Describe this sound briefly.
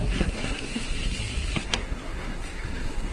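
Mountain bike ridden over a rough dirt singletrack, heard from a chest-mounted camera: wind buffeting the microphone, tyres rumbling on dirt, and the bike's chain and frame rattling over roots and rocks.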